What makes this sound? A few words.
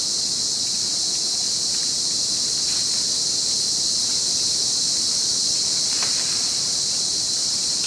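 insects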